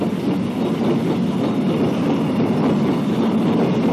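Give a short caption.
A South Maitland Railways 10 class 2-8-2 steam tank engine working a coal train.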